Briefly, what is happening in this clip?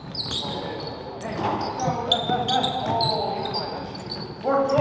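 Live basketball game sound on a hardwood gym court: the ball bouncing, many short high sneaker squeaks, and players' voices calling out.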